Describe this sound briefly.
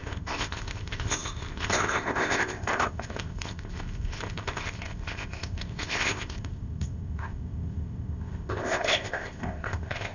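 Small screwdrivers being unwrapped from a thin plastic bag: bursts of plastic crinkling and rustling, with sharp metallic clinks and clicks as the tools knock together and are handled.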